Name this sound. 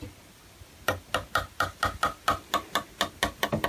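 Lego pieces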